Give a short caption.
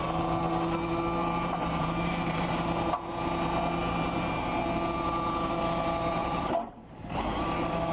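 Forklift engine running.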